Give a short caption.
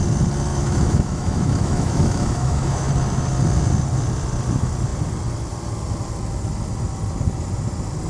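Cruiser motorcycle engine running under way, with wind rushing past.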